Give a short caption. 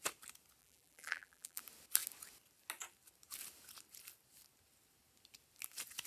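Red glitter slime squeezed and pulled out of a plastic ball-shaped container by hand.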